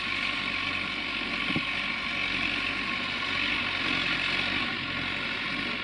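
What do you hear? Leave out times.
Belarus MTZ 892.2 tractor's four-cylinder diesel engine running steadily under plowing load.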